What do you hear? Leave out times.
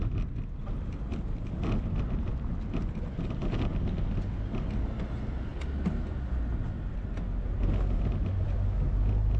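Riding noise of a bicycle on the move: wind buffeting the microphone in a steady low rumble, with frequent small rattles and knocks from the bike.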